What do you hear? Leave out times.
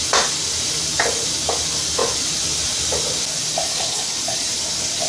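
Wooden spoon stirring a flour-and-oil roux in a stainless steel pot, giving about a dozen light knocks and scrapes against the pot.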